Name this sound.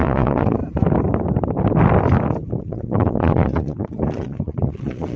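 wind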